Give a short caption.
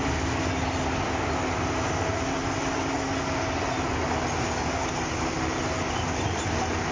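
Kobelco hydraulic crawler excavator's diesel engine running steadily under load as it digs dirt and swings a loaded bucket over a dump truck, with a faint steady whine over the engine noise.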